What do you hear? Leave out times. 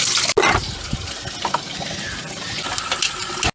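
Tap water running and splashing into a stainless steel pot as raw chicken legs are rinsed and handled in it, with a few knocks of the metal pot.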